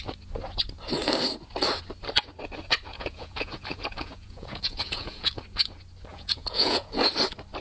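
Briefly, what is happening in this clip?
Close-miked eating sounds of a spicy noodle stew: wet chewing and mouth sounds, with chopsticks clicking and scraping against a metal pot. The sounds come as many short clicks and bursts, with a few longer, louder bursts.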